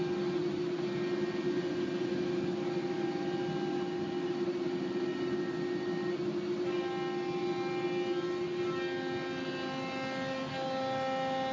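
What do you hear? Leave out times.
FMT 5x10 CNC router cutting sheet stock: a steady spindle whine with shifting tones over the rushing noise of its dust collection.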